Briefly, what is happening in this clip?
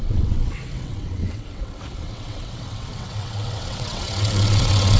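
2011 VW Touareg diesel engine idling after a troublesome start.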